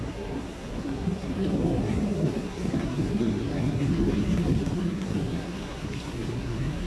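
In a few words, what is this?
thunderstorm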